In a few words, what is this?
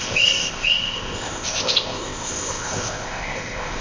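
running water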